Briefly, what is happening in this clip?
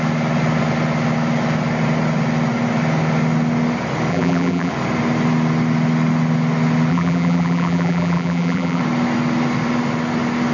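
Piper Warrior's four-cylinder Lycoming piston engine and propeller running steadily at takeoff power, heard from inside the cockpit, through the takeoff roll and into the climb.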